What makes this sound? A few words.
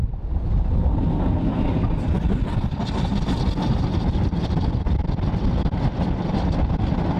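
steam train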